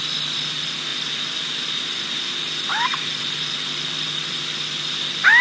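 Two short upward-sweeping animal calls about two and a half seconds apart, the second louder, over a steady high chirring of insects.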